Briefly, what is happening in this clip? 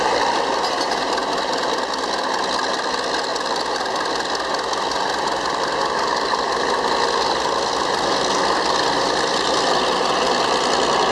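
Northwest Model 6 cable shovel's Murphy diesel engine running steadily under load, with the rattle of its mechanical drive, as the shovel digs and swings.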